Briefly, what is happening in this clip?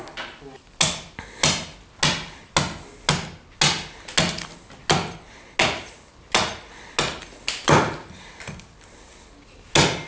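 Small axe hewing an alder spoon blank on a wooden chopping block.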